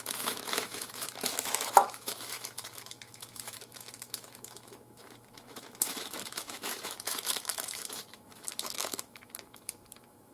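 Clear plastic zip bag crinkling as it is handled and opened, in two spells, with a single sharp click about one and a half seconds in.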